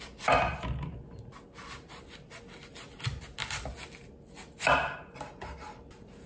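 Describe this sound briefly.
Chef's knife cutting through a whole apple and knocking onto an end-grain wooden chopping board.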